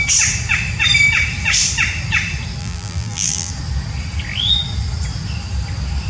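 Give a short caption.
Birds calling.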